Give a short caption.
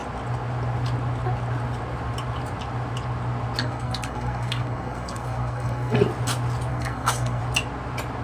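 Close-up eating sounds of people biting and sucking on ripe mango flesh.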